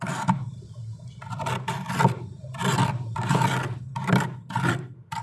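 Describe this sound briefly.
Knife scraping thick frost build-up inside a freezer.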